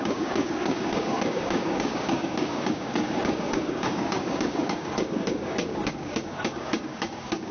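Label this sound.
percussion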